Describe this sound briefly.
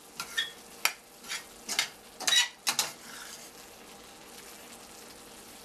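Sliced zucchini and vegetables sizzling in a stainless steel sauté pan while a spatula stirs them, knocking and scraping against the pan.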